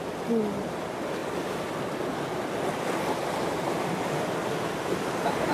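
Steady rush of churning white water in a river rapids ride channel around a round raft, with a few faint voice fragments in the first second.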